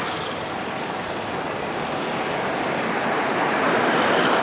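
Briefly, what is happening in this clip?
Street traffic heard from a moving bicycle.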